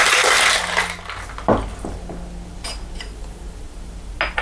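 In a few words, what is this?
cocktail shaker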